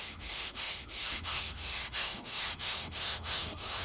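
Hand sanding block with sandpaper rubbed back and forth over an old wooden tabletop, in even strokes about four a second. The old finish is being sanded off before the table is repainted.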